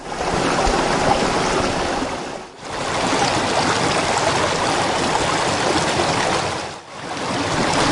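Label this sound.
creek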